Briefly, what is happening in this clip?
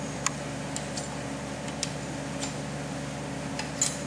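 Scattered metal clinks and knocks as the lower half of a split-frame clamshell pipe machine is handled and fitted onto a pipe.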